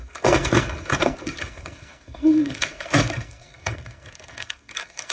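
Handling noise: rustling and knocking as a plastic toy dinosaur and fabric are moved about, with a few sharp knocks, the loudest about three seconds in.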